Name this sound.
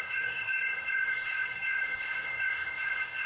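crossing bell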